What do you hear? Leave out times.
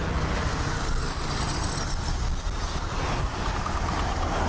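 Road traffic noise from cars and motor scooters, with a steady low rumble, heard from a bicycle riding along the road.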